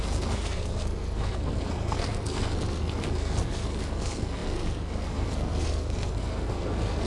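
Boat engine running as a steady low rumble, with wind gusting across the microphone and water splashing around the hull.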